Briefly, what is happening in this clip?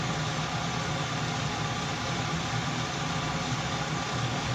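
Kitchen ventilation fan running with a steady hum.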